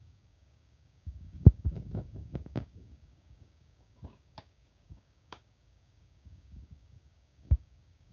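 Plastic DVD cases being handled: a cluster of clicks and knocks about one and a half seconds in as a case is opened, a few light clicks after, and a single sharp knock near the end, over low rumbling handling noise.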